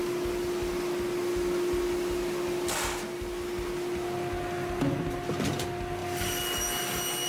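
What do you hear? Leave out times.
Large industrial firewood processing line running.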